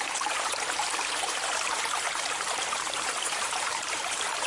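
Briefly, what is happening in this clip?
Steady rushing noise with fine crackling all through, like a running stream.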